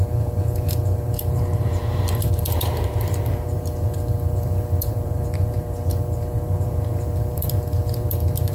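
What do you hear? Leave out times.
A few scattered small clicks and ticks from the metal mechanism of a 1938 Western Electric 5H rotary dial as grease is worked into its gears with a syringe applicator, over a steady low hum.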